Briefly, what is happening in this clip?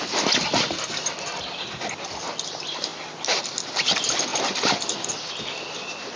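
A German Shepherd puppy and another dog play-wrestling.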